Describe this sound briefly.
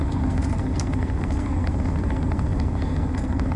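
Steady low hum of a truck idling, heard from inside the cab.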